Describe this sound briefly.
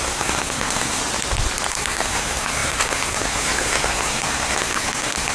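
Steady rain falling, with scattered sharp drops tapping close by.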